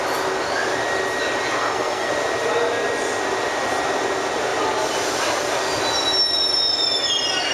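Kawasaki-built R62 New York City subway train starting to pull out of the station: a steady rumble and hiss. From about four and a half seconds in come high squealing tones that step down in pitch as the cars begin to move.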